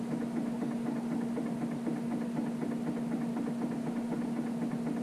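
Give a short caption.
Steady motor hum with a fine, rapid flutter, unchanging throughout.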